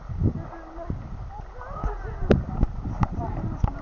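Water sloshing and irregular knocks and bumps as divers in drysuits wade and heave something heavy through shallow water, the sharpest knock about two and a half seconds in, with faint indistinct voices.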